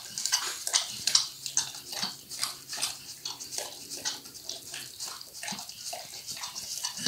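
German Shepherd licking the last scraps of raw food from a metal pan: faint, wet tongue clicks, roughly two to three a second.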